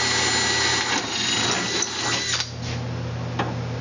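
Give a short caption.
Power drill with a 3/16-inch bit running at a steady whine, drilling from the back side through pre-drilled holes.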